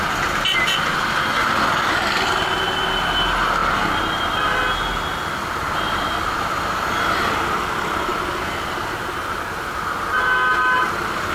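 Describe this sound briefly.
Motorcycle riding through city traffic: steady engine, wind and road noise.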